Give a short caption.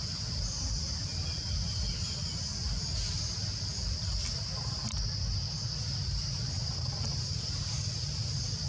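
Steady high-pitched drone of insects over a constant low rumble.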